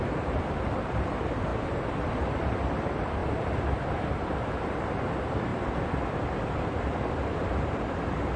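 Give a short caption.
Steady rushing of a rocky mountain stream, an even hiss of water flowing over stones with no breaks.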